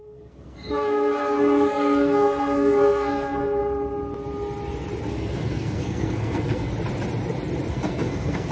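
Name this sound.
train horn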